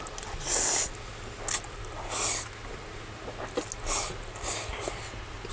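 People slurping noodles: about five short, airy slurps, with a few light clicks of chopsticks on bowls between them.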